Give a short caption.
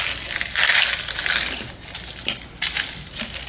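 Crushed glass being shaken from a glass jar onto a glue-coated surface and into a cardboard box.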